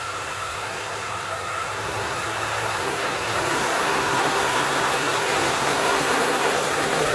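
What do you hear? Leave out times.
UAZ-469 off-roader's engine revving hard as it drives through deep snow.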